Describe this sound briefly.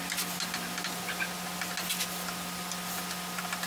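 Irregular small metal clicks and clinks as the camshaft sprocket and timing chain of an LS-series V8 are handled and the camshaft is worked out of the block by hand.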